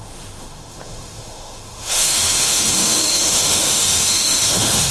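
Cordless drill starting about two seconds in and running steadily against the plywood hull panel for about three seconds, then stopping.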